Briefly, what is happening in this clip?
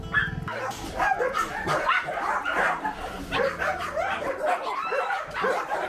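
Many kennelled shelter dogs barking and yelping at once in a dense, overlapping chorus.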